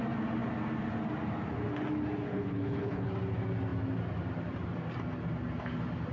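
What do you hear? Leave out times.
Cabin noise inside a moving coach bus: a steady engine drone and road rumble, the engine's hum shifting up and down in pitch a few times.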